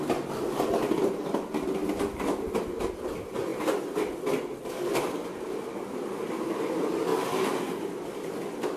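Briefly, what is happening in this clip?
PlasmaCar ride-on toy's plastic wheels rolling over a hard floor: a steady rumble broken by many quick clicks and knocks.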